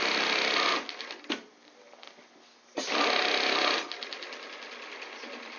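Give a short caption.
NC Model SBA automatic carpet sample binding machine sewing binding tape onto the edge of a carpet mat at full speed.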